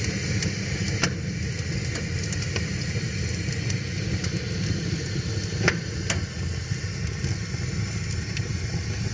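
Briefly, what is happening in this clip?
Wood fire of split logs burning in a metal fire bowl: a steady low rumble and hiss of the flames.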